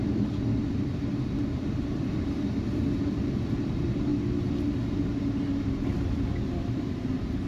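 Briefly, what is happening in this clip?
Cabin noise inside a Boeing 777-200ER on the ground after landing: a steady rumble of the engines and the undercarriage rolling on the taxiway.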